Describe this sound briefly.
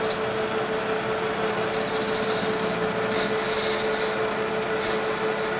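Metal lathe running while a turning tool faces the brass hub of a model steam engine flywheel flush with the flywheel's side.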